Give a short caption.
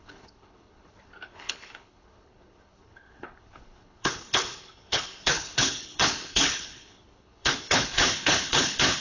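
A hammer strikes an extractor socket to drive it onto a rounded-off bolt head held in a vise.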